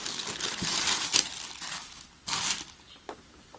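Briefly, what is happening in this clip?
Thin clear plastic bag crinkling and rustling in irregular bursts as it is handled and pulled open from around a boxed hair clipper.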